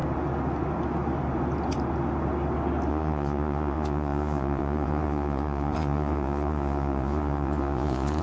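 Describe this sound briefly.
Steady cabin drone of a Boeing 737-900ER in cruise, as heard from a window seat: the CFM56-7B engines and the airflow over the fuselage, low and even, with a few faint clicks.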